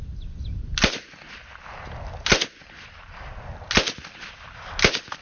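Czech Sa vz. 26 submachine gun, chambered in 7.62x25mm Tokarev, firing four single shots about a second and a half apart. The trigger is pulled only partway, which on its progressive trigger gives one shot per pull rather than a burst.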